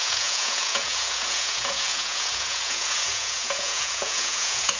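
Thin strips of marinated beef sizzling in hot oil in an electric nonstick wok, stirred with a wooden spatula that scrapes and knocks against the pan a few times.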